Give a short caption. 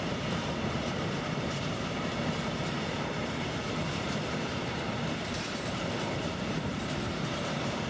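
Freight train of tank wagons rolling past close by.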